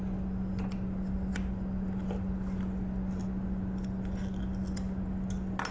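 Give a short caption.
Small metal clicks, taps and scrapes of tools and hardware being handled on a Creality CR-10 V2/V3 3D printer's X-axis stepper motor and gantry, over a steady low hum.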